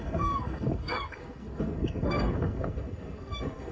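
Pedal boat's pedal-and-paddle-wheel mechanism squeaking with each turn: a short high squeak about once a second, over wind rumbling on the microphone.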